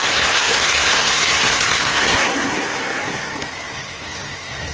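Model train running past close by, its wheels rattling on the track rails as a steady hiss that fades after about two and a half seconds as it draws away round the curve.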